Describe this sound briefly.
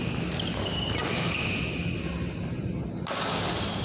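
Badminton rackets striking the shuttlecock in a rally, a dozen or so sharp cracks at uneven intervals, echoing in a large hall, with short high squeaks of shoes on the court mat between the hits.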